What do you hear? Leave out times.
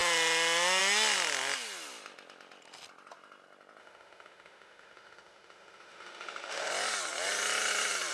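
Top-handle chainsaw revving hard in three bursts.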